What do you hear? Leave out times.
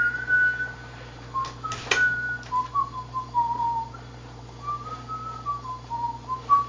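A person whistling a wandering tune.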